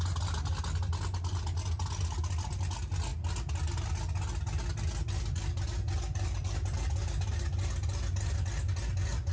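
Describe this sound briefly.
Supercharged V8 of a Chevrolet Camaro ZL1, fitted with a big cam and straight-piped exhaust, idling loudly and steadily with an uneven, choppy lope.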